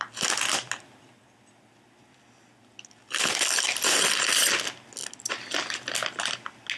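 Crinkling and crackling of a foil-lined Lay's potato chip bag being opened and rummaged through: a brief rustle, then a louder stretch of crinkling about halfway through, followed by a run of short crackles.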